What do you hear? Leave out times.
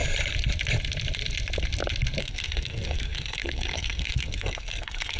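Underwater ambience: a steady low rumble with many small clicks and crackles.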